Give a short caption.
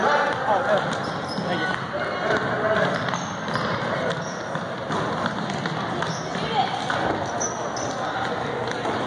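Basketball game sound in a large gym: a ball bouncing on the hardwood court, with players and spectators calling out and chattering throughout.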